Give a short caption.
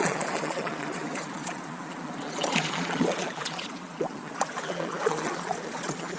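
Water sloshing and splashing against a kayak's hull close to the microphone.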